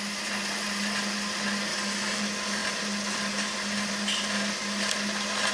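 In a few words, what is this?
milling machine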